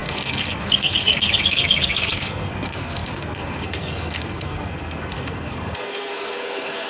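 Hubbed tent pole set's shock-corded sections clicking and rattling together as they are unfolded and snapped into place, a few sharp clicks between about two and a half and four and a half seconds in. A bird trills rapidly about half a second in, with scattered chirps around it.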